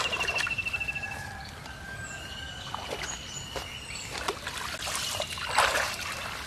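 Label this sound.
birds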